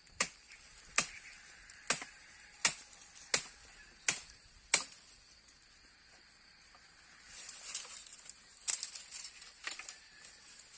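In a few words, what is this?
chopping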